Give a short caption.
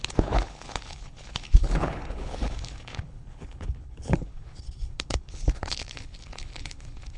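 Hands crushing and crumbling blocks of chalk and reformed chalk into a bin of loose chalk powder: a run of soft crunches and crackles.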